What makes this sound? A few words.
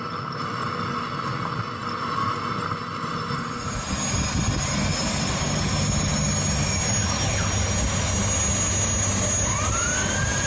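turbine engine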